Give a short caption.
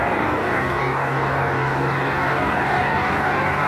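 Belarus 510 tractor's diesel engine running steadily while pulling a trolley loaded with sand.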